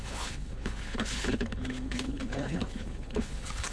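Short clicks and handling knocks as a car's centre armrest storage lid is opened, over a steady low hum in the car cabin.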